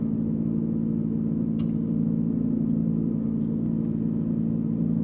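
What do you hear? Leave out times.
Simulated aircraft engine sound from the flight simulator, a steady drone of several low tones.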